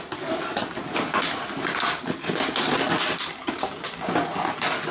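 A cardboard box being opened by hand and a moulded plastic tray of slime tubs slid out of it: an irregular run of rustles, scrapes and sharp clicks.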